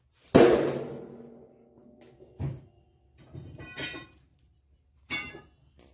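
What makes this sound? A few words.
steel sheet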